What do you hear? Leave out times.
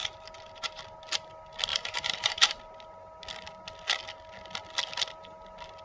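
Stickerless Valk 3 speedcube being turned fast by hand during a layer-by-layer solve: quick runs of plastic clicking and clacking with short pauses between them.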